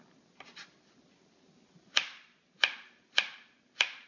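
Chef's knife slicing a radish thinly on a plastic cutting board. A couple of faint cuts come first, then from about two seconds in a steady run of sharp knocks, about two-thirds of a second apart, as the blade strikes the board.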